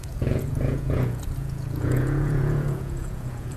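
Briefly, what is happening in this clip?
A person chewing and biting into fried chicken, with short wet mouth clicks, over a steady low rumble.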